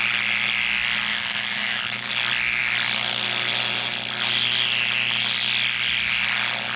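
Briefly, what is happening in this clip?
A twin carbon arc torch's arc crackles and buzzes over a steady electrical hum from its power source.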